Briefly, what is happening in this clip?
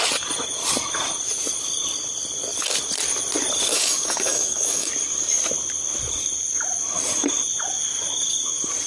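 A steady chorus of night insects such as crickets, holding two high, even tones. Over it, footsteps brush through grass, with a few sharp knocks.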